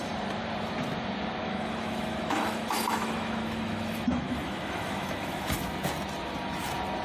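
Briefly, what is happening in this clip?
Metal clinks and a few sharp knocks as the baler's chamber is handled.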